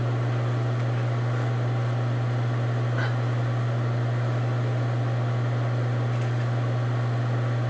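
Steady low hum with a layer of hiss, unchanging, with a faint click or two.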